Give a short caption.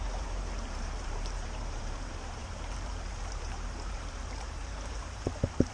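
Shallow creek running steadily over rocks.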